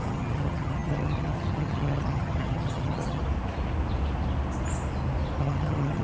Rijeka, Croatia, Natural History Museum - Natural History Museum 01
Primorsko-Goranska županija, Hrvatska, 1 April, ~17:00